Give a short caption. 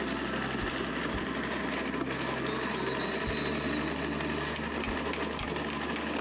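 Clay brick making machine running: a steady, loud mechanical hum and rumble from its drive and extruder, with a few short knocks.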